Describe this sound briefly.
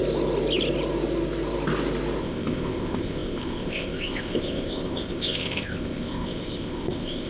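Savanna birds chirping and trilling over steady, evenly repeating insect-like pulses, with one sharp click late on.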